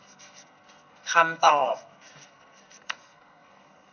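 Pen writing strokes, short scratchy sounds in several bursts, with a brief spoken sound about one and a half seconds in and a small click near the end.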